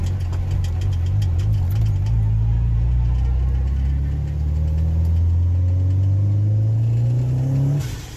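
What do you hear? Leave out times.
Turbocharged SR20DET four-cylinder in a Nissan 240SX hatchback, heard from inside the cabin as the car accelerates.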